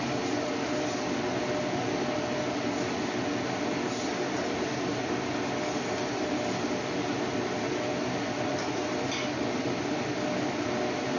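Tomatoes and luncheon meat frying in a pan on a gas hob under a loud, steady rushing noise with a faint hum. A metal ladle stirs the food, scraping and clicking against the pan a few times.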